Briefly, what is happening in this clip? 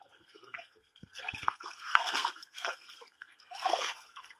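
Pond water sloshing and splashing in irregular bursts as a wading man drags and lifts a triangular bamboo-framed fishing net through it.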